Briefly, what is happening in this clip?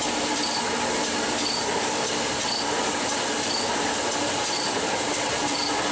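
Cylinder honing machine running, its 220-grit stones spinning and stroking inside a Ford Model A cast-iron cylinder bore under a flood of honing oil: a steady grinding hiss over a machine hum.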